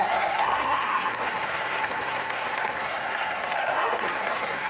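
Audience applauding in a concert hall, with a few voices calling out over the clapping.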